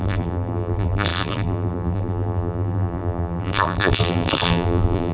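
Coil-spring compressor being worked loose and taken off a rear coil spring: a sharp metal click, then a cluster of clinks and clicks with a metallic ring about three and a half seconds in, over a low steady hum.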